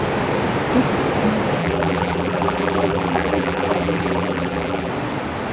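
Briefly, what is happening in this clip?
Rushing water of a rocky creek's white-water rapids, a steady, even rush.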